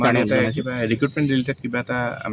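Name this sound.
speech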